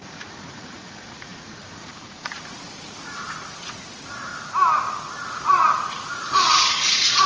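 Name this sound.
crow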